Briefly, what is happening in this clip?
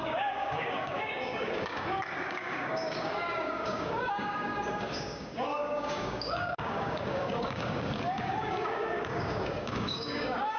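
A basketball bouncing on a gym's hardwood floor, with players' voices echoing around the large hall.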